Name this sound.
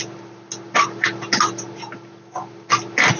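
transistors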